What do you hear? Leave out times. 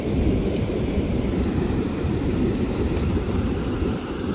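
Steady, loud, low rushing noise of fast-flowing river water.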